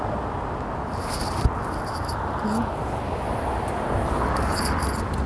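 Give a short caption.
Steady outdoor street ambience: a low hum under an even hiss.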